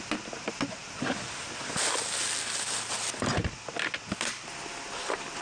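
Light clicks and knocks of camp gear being handled, a wooden table board being set onto its frame, with a louder cluster of knocks about three and a half seconds in. A hiss lasting about a second comes just before it.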